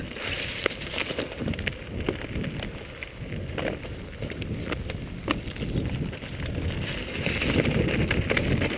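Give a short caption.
Wind buffeting a rider-worn camera's microphone during a fast mountain-bike descent on a dirt trail, mixed with tyre rumble and short rattles from the bike over bumps.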